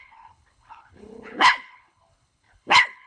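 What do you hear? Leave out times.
A dog barking at a dachshund on the TV.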